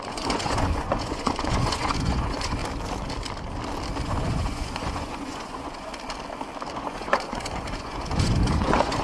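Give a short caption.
Mountain bike riding fast down a muddy dirt trail: tyres rolling over dirt and roots with a steady rumble, and the chain and frame clattering in quick, sharp rattles over bumps.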